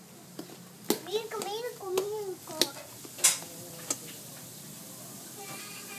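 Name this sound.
child voice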